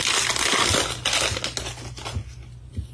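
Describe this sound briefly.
Foil trading-card pack wrapper being torn open and crinkled by hand.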